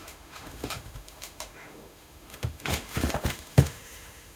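Kitten's paws scrabbling and knocking against a cardboard box and a wooden floor: scattered clicks and scratches. There is a busier flurry about three seconds in that ends in a sharp knock.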